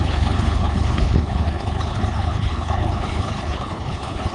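Mini tractor's engine running steadily under load as it pulls a mulch-film laying machine, a continuous low rumble that eases slightly near the end.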